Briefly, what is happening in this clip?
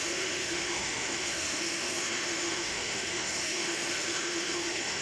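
Band saw resawing a wooden plank into thin boards: the blade runs steadily through the wood in one long, even cut.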